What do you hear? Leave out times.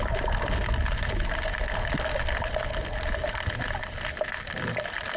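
Underwater sound of a shallow coral reef heard through an action camera's waterproof housing: a dense, steady crackle of small clicks over a faint steady hum.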